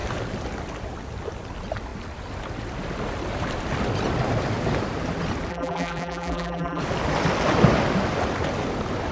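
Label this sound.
ocean waves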